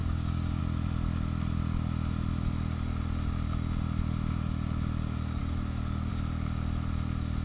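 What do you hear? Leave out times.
Buell motorcycle engine running steadily at cruising speed.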